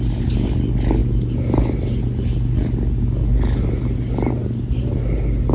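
A three-week-old kitten purring steadily and faintly, with a few light rustles and soft clicks as it plays with a hand.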